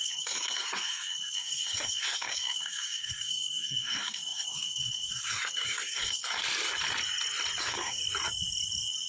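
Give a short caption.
Night insect chorus of crickets, chirring steadily at two high pitches, the higher one with a fast pulse. Over it come scattered rustles, footsteps and a few sharp knocks as a plastic jar is carried and handled.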